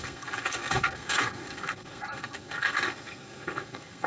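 Hard plastic graded-card slabs clicking and tapping against each other as they are handled, with a plastic sleeve rustling. The clicks are short and irregular, bunched in the first second and a half and again about three seconds in.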